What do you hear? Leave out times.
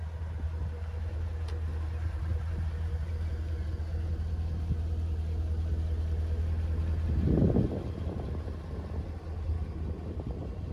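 2008 Chevrolet Corvette's 6.2-litre LS3 V8 idling steadily through its quad exhaust, a low even hum. A few brief louder swells come in.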